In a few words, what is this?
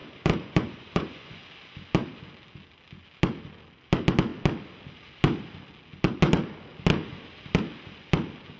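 fireworks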